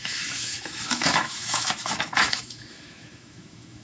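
A picture book's page being turned by hand: a brief swish of paper, then a few crisp rustles and taps over the next second and a half.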